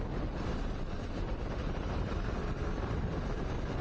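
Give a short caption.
Steady wind rushing over the microphone of a motorcycle on the move, with engine and road noise blended underneath.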